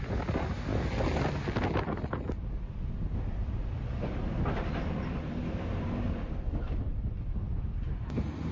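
Second-generation Toyota Tacoma's engine revving in surges as it climbs a steep sandstone ledge, struggling for traction, with heavy wind buffeting the microphone.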